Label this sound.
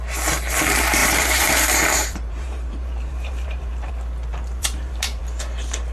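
eating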